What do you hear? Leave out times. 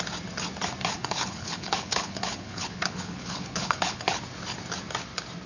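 Wire whisk beating cake batter by hand in a stainless steel bowl: quick, irregular clicks and scrapes of the wires against the metal.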